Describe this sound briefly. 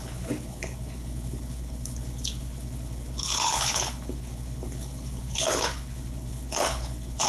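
A person chewing a mouthful of cooked octopus tentacle close to the microphone: scattered wet clicks and smacks.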